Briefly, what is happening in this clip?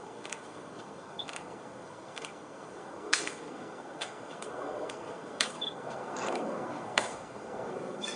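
About a dozen sharp clicks and clacks at irregular intervals.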